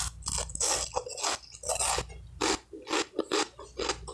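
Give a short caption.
Close-up crunching and chewing of buttered toast made from a French bread roll, a run of short crisp crackles.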